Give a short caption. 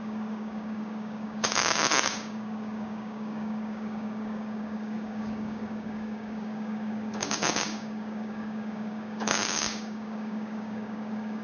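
MIG welder laying short plug welds to fill slide hammer holes in thin, hammered steel door-skin sheet metal.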